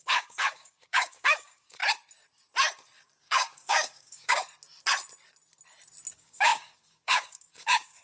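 A dog barking in play, over and over, in short sharp barks: about a dozen, roughly two a second, with a brief pause about five and a half seconds in.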